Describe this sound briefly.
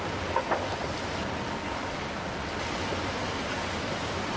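Steady splashing of a stream of water pouring from an outlet in a destroyer's hull into the harbour.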